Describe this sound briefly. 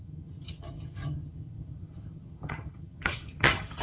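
A handful of sharp metallic clicks and clinks from aluminium monitor-stand parts being handled.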